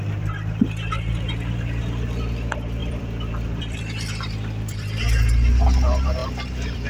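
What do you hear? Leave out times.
Car engine running steadily, heard from inside the cabin while driving.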